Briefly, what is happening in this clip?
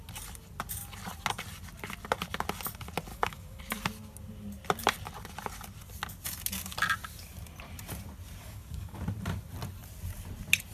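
Glue-based slime being stirred with slime activator as it thickens toward a jelly: many irregular sharp sticky clicks from the mix, over a low steady hum.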